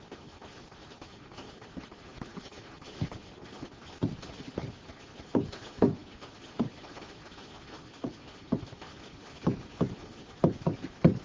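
A stylus tapping and knocking on a touchscreen while words are handwritten: light, irregular taps that come in quick clusters, busiest about five and a half seconds in and again near the end.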